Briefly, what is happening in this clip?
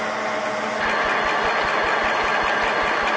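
A CNC horizontal boring mill's rotating cutter milling the inner faces of a metal lug: steady cutting noise over a running hum, with a fast, even chatter.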